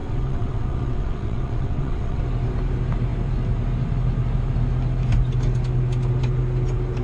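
Steady drone of a John Deere 7800 tractor's six-cylinder diesel engine heard from inside its cab, mixed with the Case IH 2388 combine harvesting corn alongside. A few faint ticks come about five to seven seconds in.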